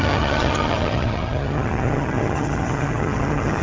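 A Moscow Metro train pulling out of the station, its traction motors giving a slightly rising whine that fades away within the first second. About two seconds in, this gives way to a steady low rumble of street traffic.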